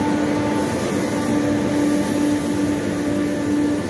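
Sawmill line machinery running: a steady mechanical din from the chain conveyors and their drives, with a constant hum.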